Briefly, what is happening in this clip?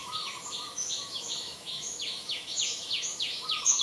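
Outdoor natural ambience: a rapid, even pulsing insect chorus runs throughout, with birds calling and chirping over it.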